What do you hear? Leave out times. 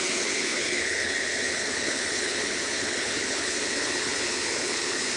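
Shark Apex Powered Lift-Away DuoClean upright vacuum with Zero-M brush roll running while pushed over a low-pile area rug: a loud, steady rush of suction with a high whine that drifts a little in pitch.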